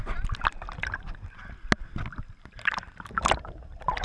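Lake water heard through an underwater camera: a muffled low rumble of moving water with scattered clicks and pops from bubbles and from a swimmer's hand stroking past the lens.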